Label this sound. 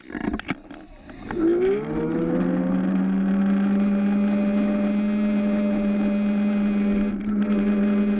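electric motor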